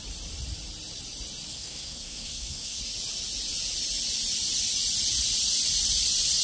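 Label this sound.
cicada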